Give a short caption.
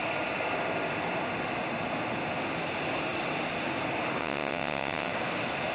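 F-35B Lightning II's F135 turbofan running at taxi power, a steady jet roar.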